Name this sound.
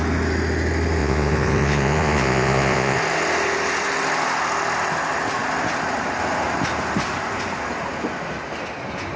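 diesel train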